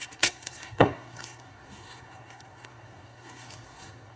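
Two sharp knocks about half a second apart, the second louder with a low thud, as small items are handled and set down on a wooden workbench. Light clicks and rustles of blue painter's tape and small parts being handled follow.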